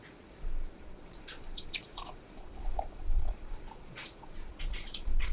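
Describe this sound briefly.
Thick blueberry smoothie poured from a blender jug into a glass tumbler.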